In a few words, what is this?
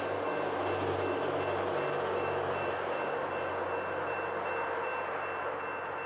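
crossing bell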